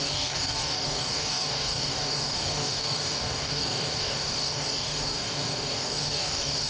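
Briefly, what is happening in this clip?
XAircraft X650 quadcopter hovering, its motors and propellers making a steady hum with a high whine.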